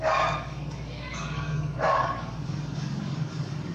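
A dog barking twice in the background, two short barks about two seconds apart, over a steady low hum.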